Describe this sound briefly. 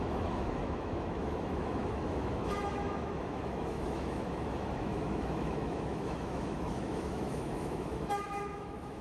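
R211T prototype subway train rumbling as it approaches along the station track.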